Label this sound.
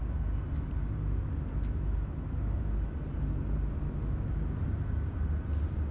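ship engine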